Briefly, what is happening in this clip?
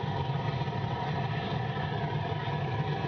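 Waste oil burner firing into a 205-litre steel drum furnace: a loud, steady rush of flame and air with several steady tones held through it, unchanging throughout.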